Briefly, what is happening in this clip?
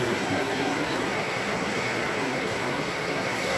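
Steady rumbling of a children's motorcycle carousel ride turning, its platform and wheels running at an even pace.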